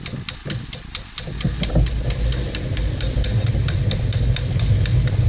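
Longboard wheels rolling on asphalt: a low steady rumble that sets in about a second in as the ride gets under way. Over it runs a rapid ticking, about four ticks a second, that fades near the end.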